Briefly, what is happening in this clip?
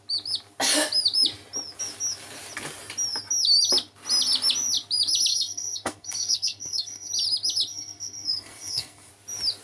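Domestic chicks peeping almost without pause: many short, high, downward-sliding peeps.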